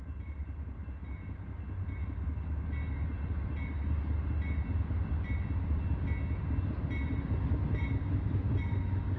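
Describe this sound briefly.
A train approaches with a low rumble that grows louder, while a bell rings steadily.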